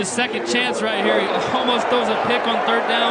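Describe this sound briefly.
College football TV broadcast playing at low volume: an announcer's voice over stadium crowd noise, with several short, sharp taps or clicks scattered through it.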